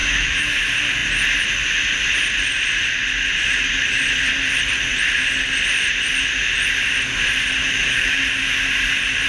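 Snowmobile engine and track running steadily at cruising speed: a constant drone with a faint, wavering high whine over it.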